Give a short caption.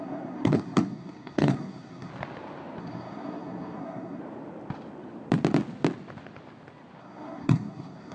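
Aerial firework shells bursting.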